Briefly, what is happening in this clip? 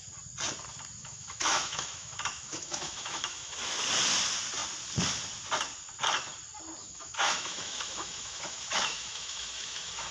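Dry rustling, scraping and cracking of oil palm fronds as a long-handled harvesting sickle hooks and saws at the palm crown to cut a fruit bunch, in irregular strokes.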